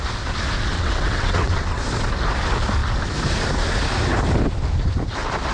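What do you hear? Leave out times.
Heavy wind rushing over the microphone of a skier travelling fast downhill, mixed with the hiss and scrape of skis running on packed snow. The rush wavers in loudness, dipping briefly a few times.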